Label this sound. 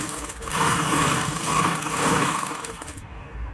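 sewing machine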